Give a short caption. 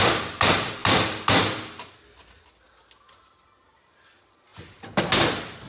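Repeated hammer blows on the cases of a 1975 Kawasaki KE100 engine, to drive apart case halves held by rust-seized dowel pins.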